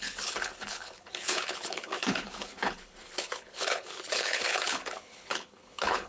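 A cardboard box being opened by hand: irregular rustling and crinkling of the card, with sharper plastic clicks and clatter toward the end as a plastic screwdriver-bit case is pulled out and handled.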